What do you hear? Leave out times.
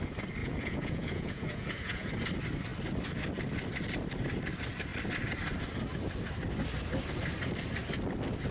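Passenger train coach running along the rails, heard from its open door: a steady rumble with rapid clicking of the wheels over the track.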